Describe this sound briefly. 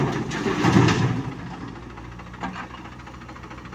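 Diesel engines of a JCB 3DX backhoe loader and a Powertrac Euro tractor running steadily while the backhoe digs soil.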